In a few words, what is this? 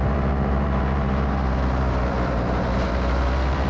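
paramotor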